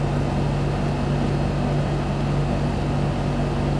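Steady low electrical or fan-like hum with faint hiss: the constant background noise of the recording, with no other sound.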